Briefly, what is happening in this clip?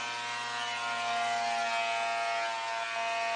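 WEN benchtop thickness planer cutting a pine board: the motor runs steadily at a lowered, loaded pitch while the board feeds through the cutterhead.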